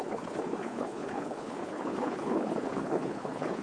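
Water splashing and lapping irregularly against the hull of a sailing kayak under way, with some wind noise on the microphone.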